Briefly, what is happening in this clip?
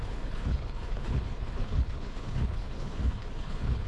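Heavy rain drumming on a car's roof and windshield, heard from inside the car: a steady hiss with dense, irregular thuds of large drops.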